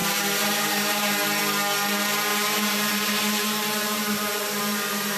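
Large multirotor drone's propellers and motors giving a steady, many-toned buzz while it hovers, growing fainter through the second half as it flies away.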